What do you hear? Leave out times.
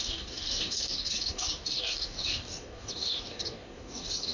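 Small birds chirping.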